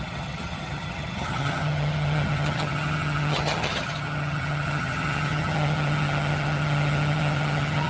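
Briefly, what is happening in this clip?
John Deere 300D backhoe loader's diesel engine idling.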